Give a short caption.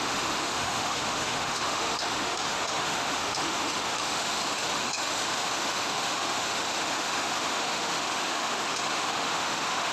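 Metal spatula clinking and scraping against a steel wok as shredded carrots are stir-fried.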